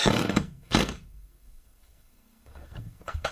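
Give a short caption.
DeWalt cordless drill driving drywall screws up through ceiling drywall into an OSB butt board. There are two runs of the motor.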